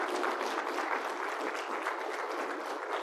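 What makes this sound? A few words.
applause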